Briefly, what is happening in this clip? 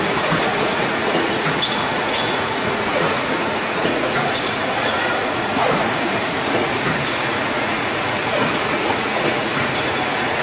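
Automatic pickle filling machine and its jar conveyor running: a steady loud mechanical hiss and hum.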